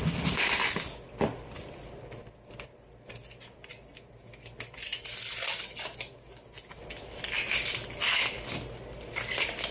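Dry, papery onion skin being peeled and torn off by hand, crinkling and crackling in short bursts, mostly in the second half.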